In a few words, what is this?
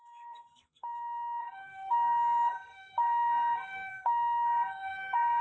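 train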